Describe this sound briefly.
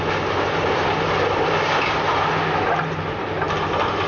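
Demolition excavator with a hydraulic crusher jaw tearing into a concrete and brick building. Its engine and hydraulics drone steadily under continual crunching, clattering and crashing of falling concrete, brick and metal debris.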